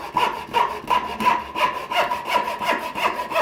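Factory-sharp Veritas backsaw cutting into a wooden board in quick, even push-and-pull strokes, about three to four a second. The new teeth cut aggressively and tear out some wood.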